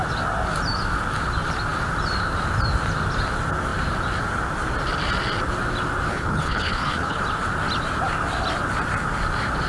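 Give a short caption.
Birds chirping on and off over a steady outdoor background hum.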